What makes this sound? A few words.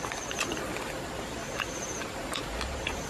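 food handling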